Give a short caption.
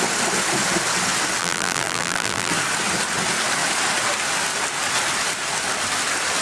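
Heavy hail falling, a dense, steady clatter of countless small hailstone impacts on hard surfaces, mixed with the hiss of the downpour.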